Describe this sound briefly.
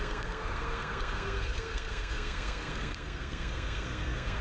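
Race truck engine at racing revs, heard on board under heavy wind rumble. The engine note holds steady for a long stretch.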